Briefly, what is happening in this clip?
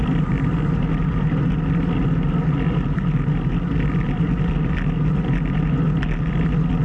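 Steady, loud wind rush and road noise on the microphone of an action camera moving at riding speed into a headwind.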